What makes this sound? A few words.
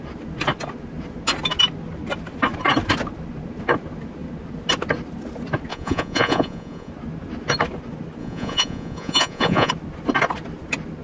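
steel pieces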